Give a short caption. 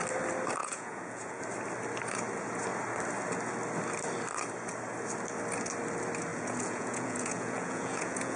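Norwegian Elkhound puppy chewing and biting off pieces of a raw carrot wedged in a rubber Kong bone.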